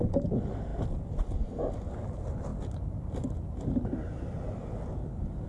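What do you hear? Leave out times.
Wind buffeting the camera's microphone in a steady low rumble, with scattered knocks and taps from handling gear in a plastic kayak.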